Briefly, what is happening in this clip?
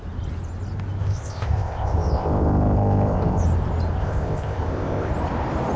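A car passing on the street.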